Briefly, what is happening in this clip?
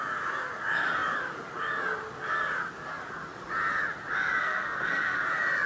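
Birds calling outdoors.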